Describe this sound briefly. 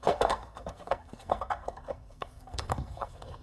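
A hand tool working at a plastic mounting point inside a car headlight housing as the projector bracket is freed.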